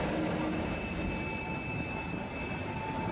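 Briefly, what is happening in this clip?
SNCB AM 96 electric multiple unit pulling out and rolling past, with steady high whining and squealing tones over the rolling noise of its carriages.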